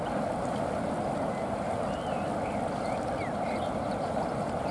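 Steady rushing of water pouring through an overflow channel between a canal and a river, running full because the water locks upstream are open. A few faint high bird chirps sound over it.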